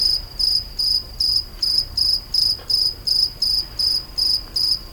Patmos, Vagia, Griechenland - Nachtsimmung 03, Grillen